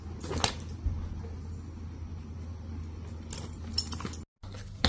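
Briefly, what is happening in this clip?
Horse tack being handled and moved: scattered metal clinks and jingles of saddle hardware, with a few sharper knocks, over a low steady hum.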